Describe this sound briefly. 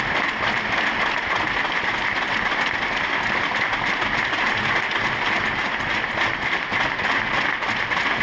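Arena crowd applauding steadily and without a break, a minute of applause held as a tribute.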